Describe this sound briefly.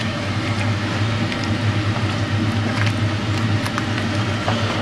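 Wooden spoon stirring a pot of simmering lentil stew, with scattered light clicks against the pot, over a steady low hum.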